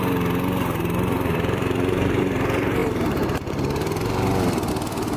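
Gas-powered push lawn mower running as it cuts grass on an embankment, its engine pitch wavering up and down.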